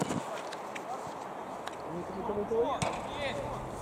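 A football kicked hard, aimed at the crossbar: one sharp thud of boot on ball a moment in. Faint voices follow.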